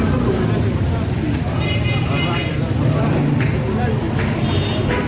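Busy stall ambience: background voices and a steady traffic hum, with a few sharp metallic clanks of a metal spatula against a large iron frying pan in the second half.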